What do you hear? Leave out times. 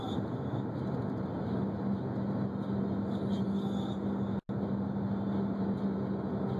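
Steady road and engine noise of a car driving at speed.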